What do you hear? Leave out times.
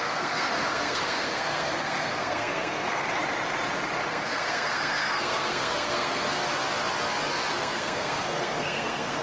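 Steady, loud machinery noise of a fiber cement board sanding and edging line running, with sanding machines, dust extraction and belt-driven roller conveyors all going at once.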